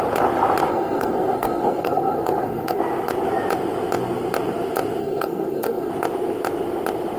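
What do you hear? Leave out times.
Tenya TIG250PC inverter TIG welder in cold-TIG pulse mode.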